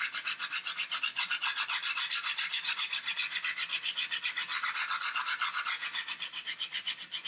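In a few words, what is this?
sanding file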